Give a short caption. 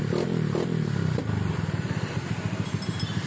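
Honda Vario scooter's single-cylinder four-stroke engine running through a racing exhaust.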